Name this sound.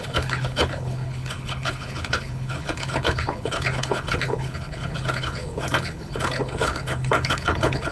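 chisel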